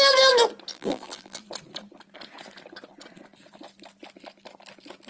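Angora goat kid's loud, drawn-out bleat, which cuts off about half a second in. It is followed by rapid, irregular faint clicks and smacks of the kid sucking milk from a bottle nipple.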